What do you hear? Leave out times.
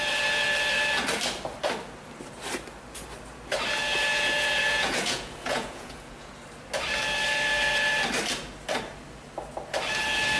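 A small motorised machine running in a regular cycle.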